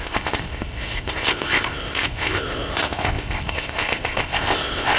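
Irregular sharp clicks and light rattles of handling close to the microphone, a quick cluster about one and a half seconds in and more scattered through the rest, over a steady low rumble.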